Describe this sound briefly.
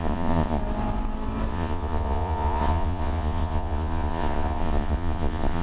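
Mazda Miata race car's four-cylinder engine heard from inside the cockpit under race load. Its pitch falls and climbs several times as the driver brakes, shifts and accelerates through the corners, over a steady low rumble from the car.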